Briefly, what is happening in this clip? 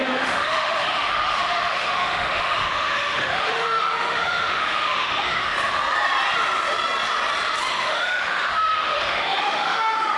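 Crowd of spectators in a large sports hall, many voices talking and shouting at once.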